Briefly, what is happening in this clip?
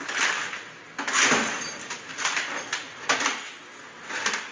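Prodeva recycling crusher breaking up computer and monitor scrap.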